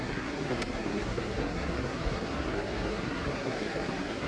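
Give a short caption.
Steady rushing of creek water running over a rocky riffle.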